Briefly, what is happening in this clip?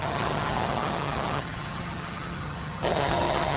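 Road traffic: a steady wash of car tyre and engine noise from passing vehicles.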